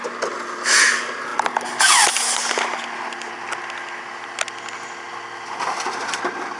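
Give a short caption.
McNeilus rear-loader garbage truck on a Freightliner chassis idling steadily, with scattered knocks and clatter of trash cans and refuse being handled.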